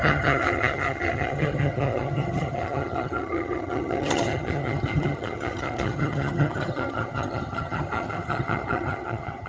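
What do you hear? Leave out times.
Steampunk pram built as a miniature steam locomotive, pushed over brick paving: a steady mechanical rumble with fine rapid clatter from its spoked wheels and gear work, and a few louder knocks.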